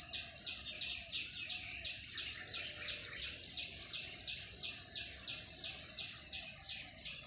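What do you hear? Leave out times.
A steady high-pitched drone of insects.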